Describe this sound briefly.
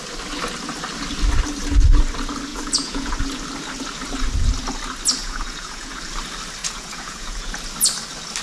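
Gasoline pouring from a plastic jerry can into a two-stroke mixing bottle in a steady trickle, filling it to mix chainsaw fuel.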